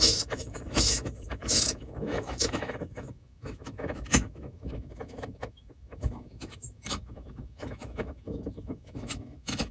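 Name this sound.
ratchet wrench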